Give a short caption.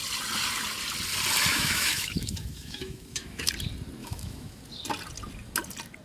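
A large aluminium stock pot is set down on bricks with a knock.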